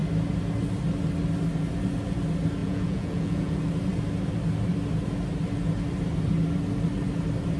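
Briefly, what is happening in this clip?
A steady low mechanical hum with a whir, unchanging throughout: some machine running continuously.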